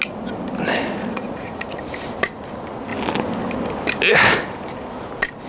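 Tip of a Schnitzel DU carving knife being pressed and twisted into a hard wooden plank: three sharp cracks of wood, with a couple of short hissy scrapes between them.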